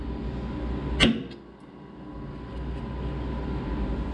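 A single sharp metallic strike about a second in, a hammer hitting a dot punch on the car's steel body panel, over a low steady hum.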